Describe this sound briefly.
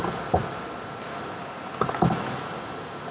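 Keys tapped on a computer keyboard in small scattered groups.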